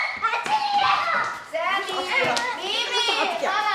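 Several children's voices, high-pitched and overlapping, as the children play and shout to each other.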